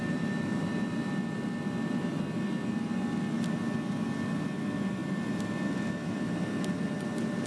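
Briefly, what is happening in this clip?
Cabin noise of a Boeing 737-800 at takeoff power through liftoff and climb-out: a steady engine roar from its CFM56-7B turbofans.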